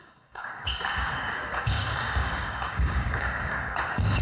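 Table tennis rally: the ball clicking sharply off the rackets and the table, a hit roughly every half second. It begins about half a second in, and each hit rings briefly in the hall.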